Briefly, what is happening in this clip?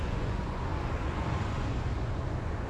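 Steady road and wind noise from a vehicle driving through city traffic, a constant low rumble with no distinct events.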